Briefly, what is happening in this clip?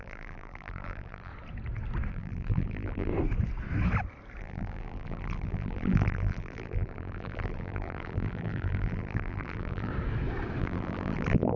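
Surf whitewater churning and splashing around a surfer and his board, right at a water-level camera, with wind buffeting the microphone. The sound drops away briefly a few times as the camera dips under the water.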